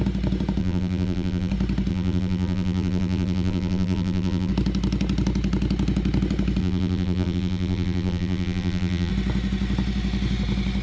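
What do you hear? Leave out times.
Ducati Monster 797's air-cooled L-twin engine idling steadily through an HP Corse GP07 slip-on exhaust.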